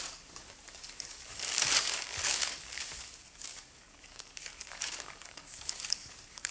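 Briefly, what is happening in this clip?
Paper rustling and crinkling as a sheet of paper is picked up and handled, in several bursts.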